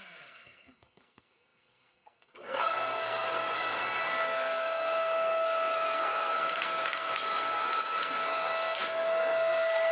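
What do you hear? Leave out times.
Electric motor of a shoe-crushing machine running with a steady whine while its steel wedge presses into a leather boot.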